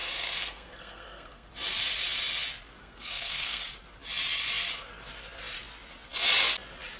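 A series of about five short, hissing breaths, each under a second long, from a man straining as he flexes his muscles.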